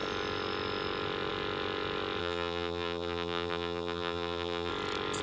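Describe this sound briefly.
Steady mechanical hum with several held tones from a Worcester Bosch Greenstar 30 CDI combi boiler firing at its minimum rate while a flue gas analyser samples its flue.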